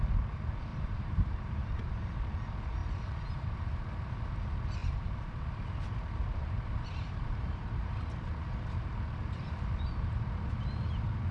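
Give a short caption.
Steady low rumble of distant road traffic with a faint steady hum.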